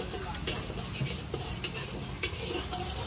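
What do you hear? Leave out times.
A flat metal spatula scraping and clanking against an iron kadai again and again as egg fried rice is stirred and tossed, with the rice sizzling in the hot pan.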